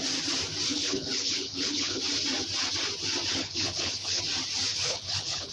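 Blackboard duster rubbing back and forth over a chalkboard, wiping off chalk writing in quick, even strokes.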